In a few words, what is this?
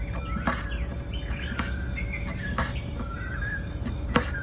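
embroidery needle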